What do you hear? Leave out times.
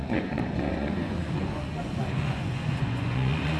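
A pack of dirt bikes racing on a dirt track, their engines revving up and easing off again and again as riders go through the turns. The sound swells as bikes pass close by and sinks as they move away around the track.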